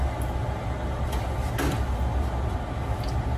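Steady low kitchen hum with a few faint clicks, and one sharp click about one and a half seconds in.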